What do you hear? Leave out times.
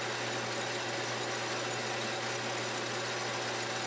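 Metal lathe running steadily while an aluminum slug is drilled from the tailstock: a continuous machine hum with several steady whining tones.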